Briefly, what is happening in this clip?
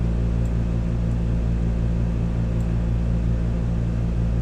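Steady low electrical hum of several tones under an even hiss, with a few faint clicks scattered through.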